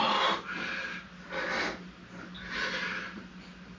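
A man breathing hard from exertion during crunches: three forceful, noisy breaths, each about half a second long and roughly a second and a half apart.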